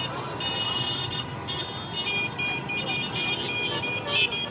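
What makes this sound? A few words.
car horn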